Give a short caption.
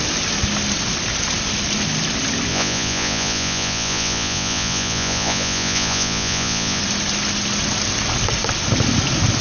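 Small stone waterfall of a garden koi pond splashing steadily into the water.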